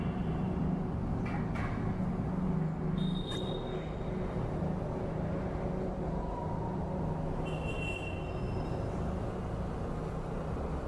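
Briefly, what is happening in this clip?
Single-cylinder engine of a TVS Apache 160 motorcycle running steadily.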